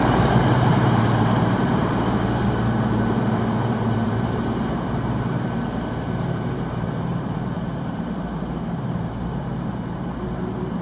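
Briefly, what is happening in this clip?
CrossCountry Class 220 Voyager diesel multiple unit running past along the platform, its underfloor diesel engines and wheels on the rails.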